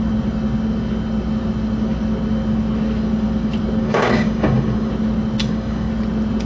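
A metal fork clinks once, sharply, against the cookware a little past halfway as chicken wings are picked from the roasting pan, followed by a couple of faint ticks. A steady low electrical hum runs underneath.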